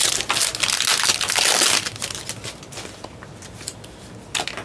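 Trading-card pack wrapper crinkling and tearing as it is ripped open, for about two seconds, then fainter handling with a few light ticks.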